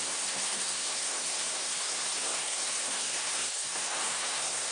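Airbrush spraying a clear coat of Pledge Future thinned with alcohol: a steady hiss of air.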